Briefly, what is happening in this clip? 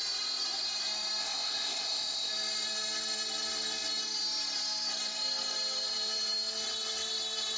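SCR5040 CNC router spindle running at high speed while its small end mill cuts a curve into an acrylic sheet: a loud, steady high-pitched whine with the hiss of cutting, unbroken throughout.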